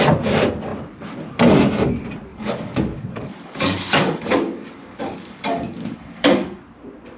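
Sheet-metal ductwork clanking and rattling as it is handled and fitted, a string of irregular knocks and scrapes.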